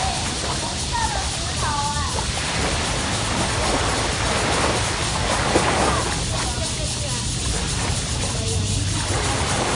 Cicadas cry, Tide
Zoom H2n MS+XY